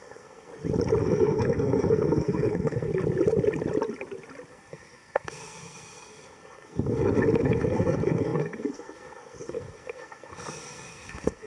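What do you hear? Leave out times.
Scuba regulator breathing heard underwater.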